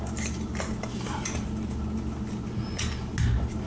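Small clicks and knocks of hard plastic as a small DC motor is worked into an electric grinder's plastic housing, with a louder knock about three and a half seconds in.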